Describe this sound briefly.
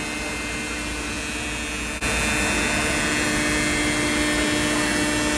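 MultiCam MG Series CNC router cutting sheet stock, its spindle running at 18,000 RPM and feeding at 120 inches per minute: steady machine noise with a high whine.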